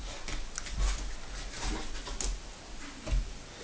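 Yu-Gi-Oh cards being picked up and gathered off a playmat: soft scattered taps and rustles over a low rumble of hands on the table, dying away near the end.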